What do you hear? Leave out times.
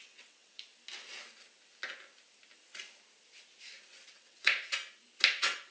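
Small kitchen knife chopping radish on a plastic cutting board: irregular sharp taps of the blade on the board, often in quick pairs or threes.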